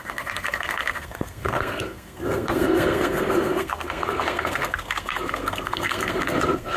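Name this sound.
scissors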